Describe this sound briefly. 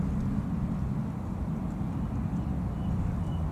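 Steady low rumble of outdoor background noise.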